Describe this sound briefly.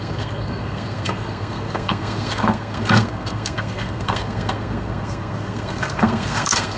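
Scattered small clicks and clinks of hands and tools working under the hood, unplugging vacuum lines and a wiring-harness connector from a valve on the upper intake manifold.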